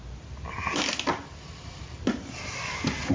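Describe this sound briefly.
Irregular sharp metallic clicks and clinks of an Allen wrench working the mounting bolt of a StegPegz bracket on a motorcycle frame, a dozen or so spread unevenly through.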